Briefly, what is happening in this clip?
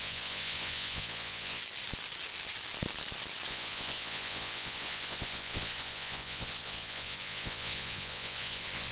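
Brush fire burning through live shrubs: a steady, dense crackling hiss with scattered sharp pops.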